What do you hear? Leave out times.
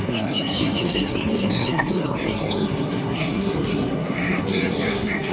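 Wetland birds calling: a steady mix of short chirps and whistles.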